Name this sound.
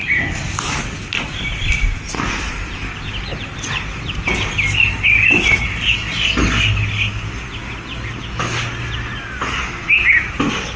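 bird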